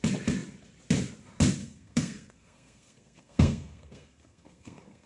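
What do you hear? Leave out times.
Six sharp thuds in a training gym, the first two close together and the last after a short gap, each with a brief ringing decay.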